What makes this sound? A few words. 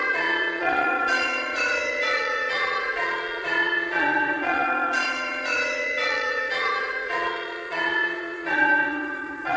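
church bell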